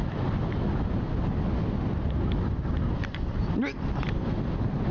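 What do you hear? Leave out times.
Heavy wind rushing over the microphone of a motorcycle at road speed, with the steady drone of its engine underneath.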